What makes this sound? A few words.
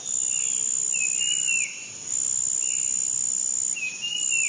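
cicada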